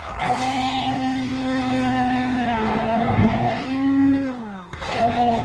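Bella immersion blender motor blending a marinade in a glass measuring cup. It switches on about half a second in and runs at a steady whine for about four seconds, the pitch sagging slightly partway as the blade meets the mix, then winds down and is pulsed on again just before the end.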